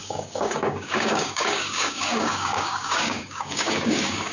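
Handling noise from an inverter AC circuit board being turned over by hand: a string of irregular light clicks, taps and rustles.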